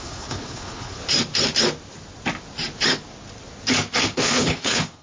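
Cordless drill/driver driving a screw into a metal panel in short trigger bursts: a quick run of three, a few single blips, then four more near the end.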